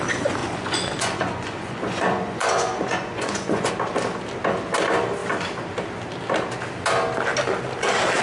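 Metal parts being handled and fitted by hand: irregular clanks and knocks, several with a short metallic ring, the loudest about four and a half seconds in, with small clicks and rattles between.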